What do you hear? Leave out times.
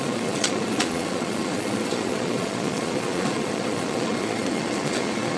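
Cabin noise of a Boeing 747-436 taxiing, its Rolls-Royce RB211-524H engines running at taxi power: a steady rumble and hiss.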